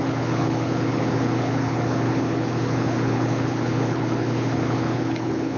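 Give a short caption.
Steady electric hum with a low buzz from running shop machinery.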